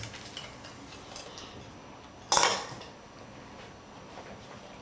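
A spoon clinking in a cereal bowl: a few light clicks, then one louder clatter about two and a half seconds in.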